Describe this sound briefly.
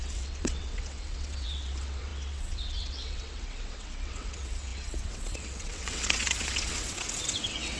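Low rumble on the microphone with faint, scattered bird chirps and a few small clicks.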